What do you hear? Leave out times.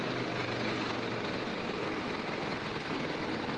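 Three-mouth gear chaff cutter, driven by an electric motor, running and chopping green fodder stalks as they are fed in by hand: a loud, steady mechanical running and cutting noise.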